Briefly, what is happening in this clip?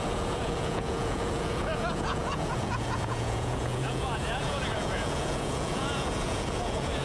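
Jet boat running at speed on the river.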